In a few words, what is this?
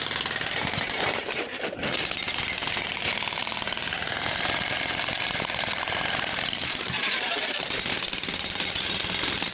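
jackhammer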